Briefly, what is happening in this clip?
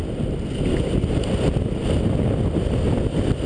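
Steady low rumble of wind buffeting the action camera's microphone as it moves downhill through snow.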